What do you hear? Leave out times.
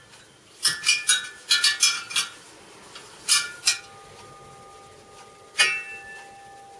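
The stainless steel spokes of a freshly laced motorcycle wheel clink and ping as a spoke wrench works them during truing.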